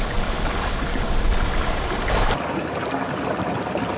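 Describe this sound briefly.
Pool water splashing and lapping over a low rumble.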